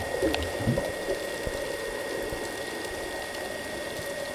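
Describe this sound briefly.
Underwater sea ambience heard through a diving camera's housing: a steady hiss and crackle with a faint constant high tone.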